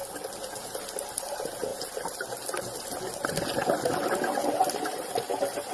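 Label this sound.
underwater bubbles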